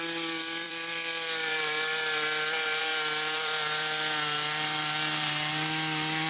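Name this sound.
oscillating tool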